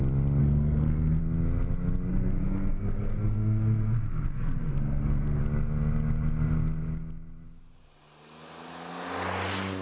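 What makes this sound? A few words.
car exhaust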